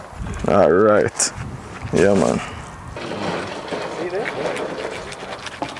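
A man's voice making two short wordless sounds, about a half and two seconds in. After that comes quieter handling and cutting as a knife works through a raw bird laid on a slab of green coconut.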